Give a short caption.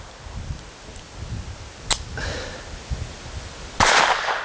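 Colt 1908 Vest Pocket pistol firing .25 ACP in slow, aimed single shots. There are three loud sharp reports and a fainter crack between the first two, each trailing off in a short echo.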